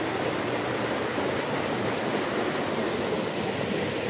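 Mountain river rushing over rocks in small rapids: a steady rush of water.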